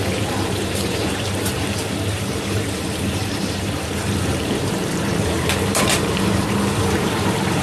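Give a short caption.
Chicken curry simmering in a kadai on a gas stove, with a few sharp pops over a steady low hum.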